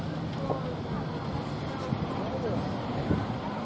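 Indistinct chatter of several people over a steady low rumble, with wind buffeting the microphone.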